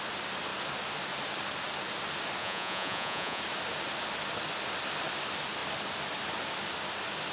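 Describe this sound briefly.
Steady rain falling, an even hiss with a fine patter of drops.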